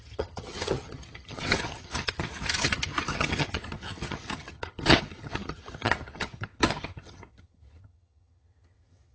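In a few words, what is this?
packaging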